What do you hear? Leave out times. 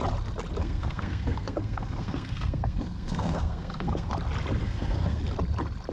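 Small waves lapping and splashing against the hull of a drifting jet ski, with many irregular small clicks and knocks over a faint low rumble.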